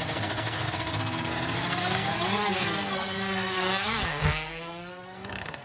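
116cc underbone drag-race motorcycles running flat out past the microphone, engine pitch sweeping up and then dropping sharply as they pass about four seconds in, then fading away.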